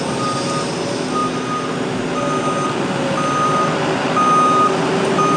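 Reversing alarm on heavy construction machinery beeping steadily, about one half-second beep a second, over the steady running of diesel engines.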